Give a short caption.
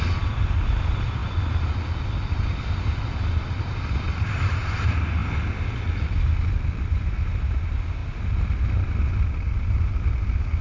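Wind rushing over the microphone in free flight under a paraglider, a steady low rumble that swells and eases at times.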